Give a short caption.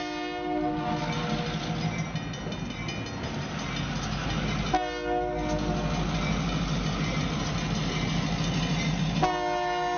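Union Pacific diesel locomotive sounding its horn for a grade crossing in the standard long, long, short, long pattern, the last blast held as it reaches the crossing. Its engine rumble grows steadily louder as it approaches, with the crossing bell ringing throughout.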